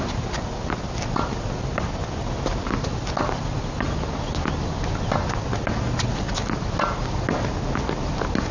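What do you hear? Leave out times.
A tennis ball being struck by a racket and bouncing on a hard court.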